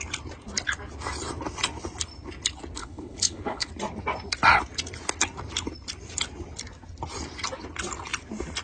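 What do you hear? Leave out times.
Close-miked chewing and lip-smacking as a person eats a mouthful of stir-fried vegetables: a steady run of quick wet clicks and smacks.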